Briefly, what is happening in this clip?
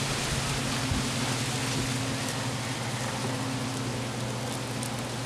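Paper fast-food bag burning in a metal fire pit: a steady hiss of flames with faint crackles, over a steady low hum.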